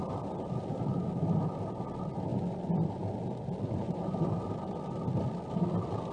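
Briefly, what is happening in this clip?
A car's engine and tyre noise heard from inside the cabin while driving: a steady low rumble with no distinct events.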